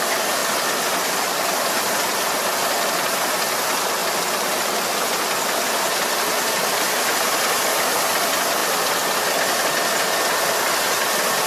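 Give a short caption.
Combine harvester running steadily, a dense, even engine and machinery noise.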